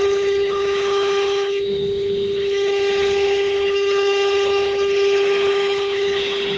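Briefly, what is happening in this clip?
A CNC router's 3.0 kW water-cooled spindle whines at a steady high pitch.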